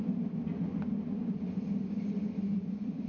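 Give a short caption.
Passenger train running along the line, a steady loud rumble of wheels on rail heard from inside the carriage.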